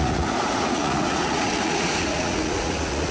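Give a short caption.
Small ocean waves washing in over sand and black lava rock, a steady rush of surf.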